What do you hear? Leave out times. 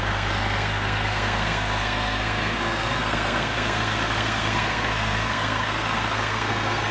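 The diesel engine of a JCB 508 Loadall telehandler running steadily as the machine handles a load of lumber.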